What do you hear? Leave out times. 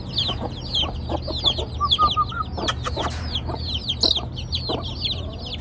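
A brood of Aseel chicks peeping nonstop in short, high, falling notes, with lower clucking from the hens among them.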